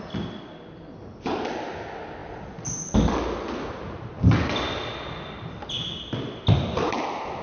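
Squash rally: a rubber squash ball is struck by rackets and smacks off the court walls. Sharp hits come about every second or so, each echoing in the enclosed court, with short high squeaks of court shoes on the wooden floor between them.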